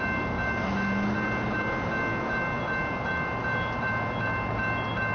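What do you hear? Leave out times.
Road traffic passing.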